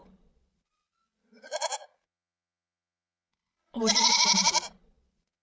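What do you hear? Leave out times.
Goat bleating: five wavering calls separated by silence, three long loud ones and two shorter, fainter ones.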